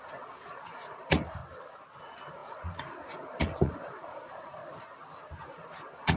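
Wooden rolling pin working a stiff spinach dough on a wooden rolling board: quiet rolling with a few light wooden knocks as the pin bumps the board, twice in quick pairs.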